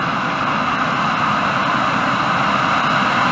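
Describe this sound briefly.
Rescue helicopter's turbine engines and main rotor running up on the ground before take-off.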